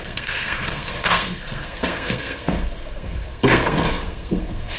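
Paintbrush scrubbing paint across paper in a series of short scratchy strokes, with a sharp knock about a second in.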